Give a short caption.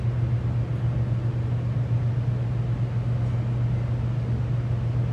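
Loud, steady hum of a Northern traction elevator's cab ventilation fan, over the low rumble of the car travelling up the shaft, heard from inside the cab.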